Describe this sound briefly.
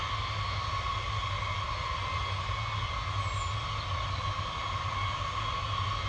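Boeing B-52's eight Pratt & Whitney TF33 turbofans running at low power, a steady jet whine of several high tones over a low rumble.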